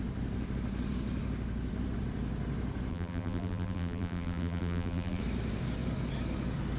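ATV engine running steadily at low revs, without revving up or down.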